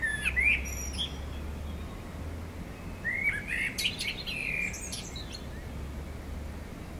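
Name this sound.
songbird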